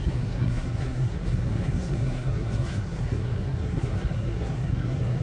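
Car cabin noise while driving slowly on a dirt track: a steady low engine and tyre rumble, with a few faint clicks.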